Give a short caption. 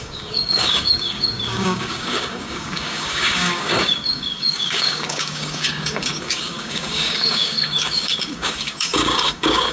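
Sporadic clicks, taps and scrapes of a climber's hands, shoes and gear on the rock and rope, with an insect buzzing at times and short runs of high bird chirps.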